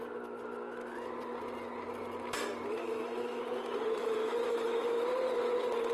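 Electric stand mixer beating cream cheese and mascarpone with its paddle attachment in a glass bowl, its motor running with a steady tone. A sharp click comes about two and a half seconds in, and the mixer runs a little louder after it.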